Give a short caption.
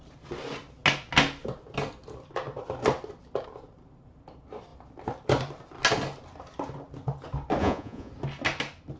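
Hands unboxing a trading-card tin: irregular clicks, taps and rustles of cardboard and tin being slid out, opened and set down on a glass counter.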